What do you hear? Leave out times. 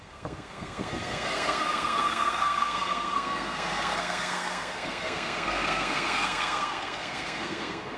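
First Great Western diesel multiple unit approaching and passing close by on the rails.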